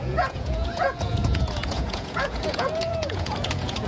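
A dog in bite training whining and yipping, with two long rising-and-falling whines about a second and three seconds in among short sharp yips.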